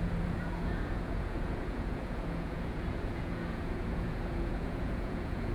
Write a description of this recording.
Walking in the station, From the station hall, Through the underpass, Then toward the station platform